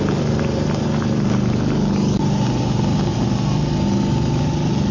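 An engine running steadily at a constant speed, a low even drone. A faint high steady tone joins about halfway through.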